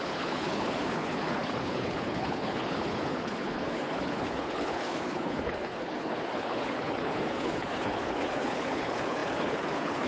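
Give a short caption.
Steady rush of river water with wind buffeting the microphone.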